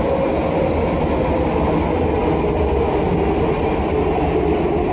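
Prague Metro Line A train running: a steady rumble of wheels and motors, with a tone that slowly falls in pitch as the train slows for the next station.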